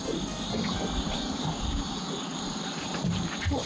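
Insects droning steadily in high pitch from the trees along the bank, with a couple of soft thumps a little after three seconds in.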